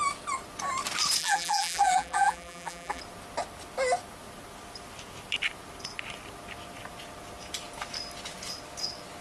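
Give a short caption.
Puppy whimpering in strings of short, high-pitched whines and yelps that come in bursts.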